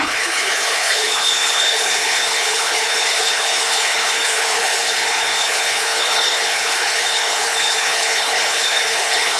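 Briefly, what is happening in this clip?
Electric chop saw motor starting and spinning up to a steady whine, running while it slices a carrot into rounds.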